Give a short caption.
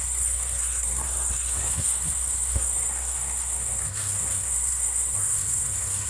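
Insects buzzing steadily at a high pitch.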